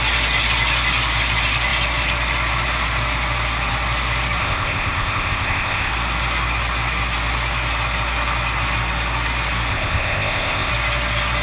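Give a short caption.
HO scale ScaleTrains GE ES44AC model locomotives' ESU LokSound 5 sound decoders playing a steady diesel engine sound through their small speakers, with the rattle of model container cars rolling over the track.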